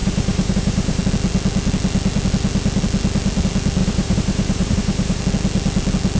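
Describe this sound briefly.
Steady low buzz and hiss from a blank, unrecorded stretch of videotape playing back, with a thin high whine above it.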